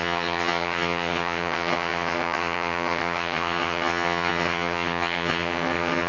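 Audience applauding, many hands clapping at once, tailing off near the end.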